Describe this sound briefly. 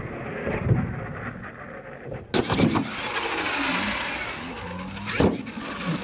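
Radio-controlled monster truck's motor revving up and down as it drives on dirt, with several sharp knocks as the truck lands and tumbles.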